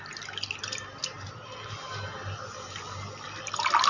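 Water in a cooking pan of black nightshade greens, bubbling with faint crackles. The crackling grows louder and denser near the end.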